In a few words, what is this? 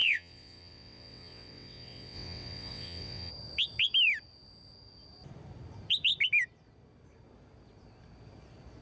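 bulbul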